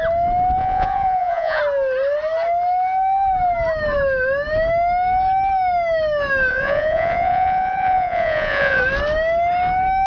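A siren wailing up and down, one rise and fall about every two seconds, loud throughout. A few children's shouts come early in it.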